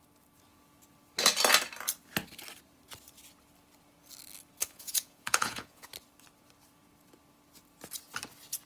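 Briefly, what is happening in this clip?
Scissors cutting off the excess ribbon trim at the edge of a paper gift tag, amid paper and ribbon handling.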